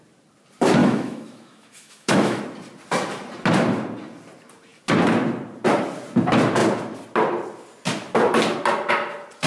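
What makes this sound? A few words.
thud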